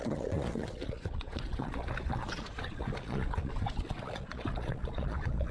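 Continuous, irregular splashing and sloshing of water as a dog paddles in a plastic kiddie pool, heard close up at the waterline.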